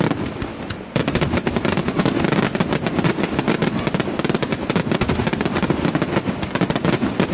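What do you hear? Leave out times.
Professional aerial fireworks display: a dense, continuous barrage of shell bursts and crackling reports, the bangs coming too fast to count.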